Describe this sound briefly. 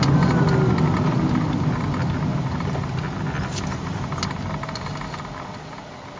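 Road and engine noise inside a Honda Freed Hybrid's cabin.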